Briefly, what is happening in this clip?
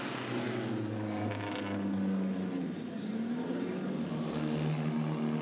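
Bugatti Type 35 racing cars' straight-eight engines accelerating hard past one after another. Each engine's pitch climbs and drops again at the gear changes.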